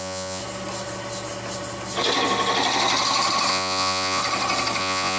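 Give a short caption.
Turning gouge cutting into wood spinning on a Oneway wood lathe.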